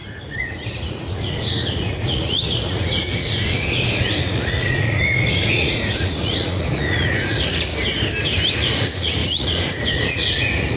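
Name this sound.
birds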